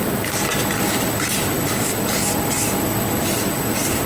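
Small plastic spoon stirring and scraping a damp candy-powder mix against the sides of a plastic tray: light, irregular scratchy scrapes, about one or two a second.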